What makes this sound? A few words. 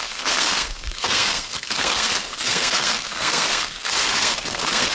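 footsteps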